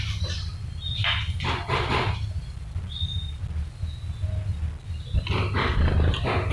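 A caged juvenile konin giving harsh, scratchy chattering calls in three rough bursts, with short thin high whistle notes between them.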